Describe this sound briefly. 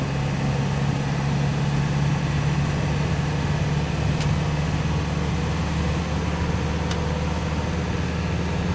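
Isuzu truck's diesel engine running steadily at highway cruising speed, heard inside the cab with road and tyre noise.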